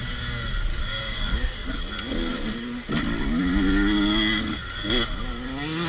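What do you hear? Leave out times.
Motocross dirt bike engine under hard riding, its pitch climbing again and again and dropping back as the rider accelerates, shifts and rolls off through the turns. Wind rumbles on the microphone.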